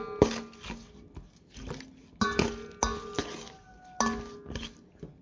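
Metal spoon stirring chicken-feet pickle and knocking against the bowl about eight times at irregular intervals, each clink ringing briefly; the clinks stop near the end.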